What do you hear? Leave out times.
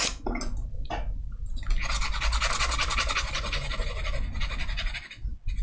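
Graphite pencil scratching on sketchbook paper in quick, repeated strokes.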